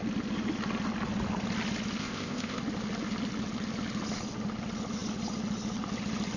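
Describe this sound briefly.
Suzuki outboard motor on an inflatable boat running steadily at an even pitch.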